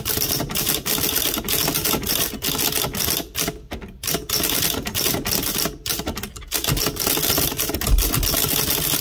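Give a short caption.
Torpedo 18B manual typewriter typed fast with its carriage off, a rapid metal clatter of typebars, broken by a few short pauses. With no platen or paper behind it, each type slug smacks straight into the metal type guide.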